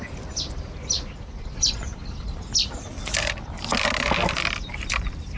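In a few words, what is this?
water splashing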